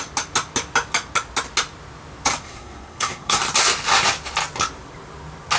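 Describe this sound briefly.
Metal spoon tapping and scraping in a stainless steel bowl of refrozen shaved ice.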